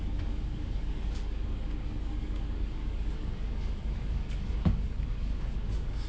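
Steady low rumble of a locomotive-hauled passenger coach running on the rails, heard from inside the coach, with a faint steady hum that fades out about halfway. A single sharp click comes about four and a half seconds in.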